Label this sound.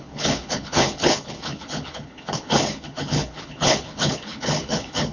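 file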